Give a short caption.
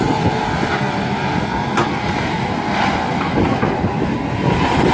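Kobelco SK210LC-10 long-reach excavator working: its engine and hydraulics run steadily with a constant whine, over irregular clanks and knocks from the boom, arm and bucket as it swings.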